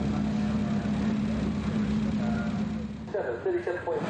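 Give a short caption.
Racing and classic car engines running at low speed and pulling away.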